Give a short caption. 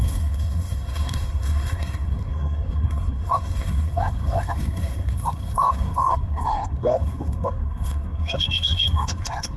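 Rajasthani shepherd dog puppies whimpering.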